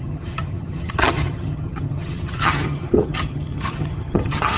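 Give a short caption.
Hands digging into and crumbling dry, dusty sand-cement mix in a plastic bucket: irregular gritty rustling and scraping swishes with a few sharp crunches, over a steady low rumble.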